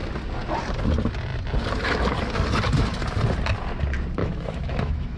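Rummaging through dumpster contents: plastic bags and cardboard boxes rustling and shifting, with several sharp knocks as items are moved.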